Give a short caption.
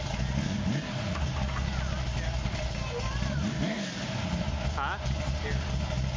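Ford 351 Windsor V8 with a big cam, Demon carburettor and Flowmaster mufflers, running at idle and being revved.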